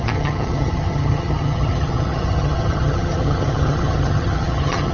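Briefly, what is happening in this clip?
Heavy diesel earthmoving machinery running steadily.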